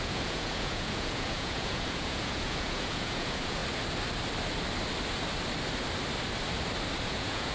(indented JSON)
{
  "title": "Pubu, 烏來里, Wulai Dist., New Taipei City - waterfall",
  "date": "2016-12-05 09:28:00",
  "description": "waterfall\nBinaural recordings\nSony PCM D100+ Soundman OKM II",
  "latitude": "24.85",
  "longitude": "121.55",
  "altitude": "171",
  "timezone": "GMT+1"
}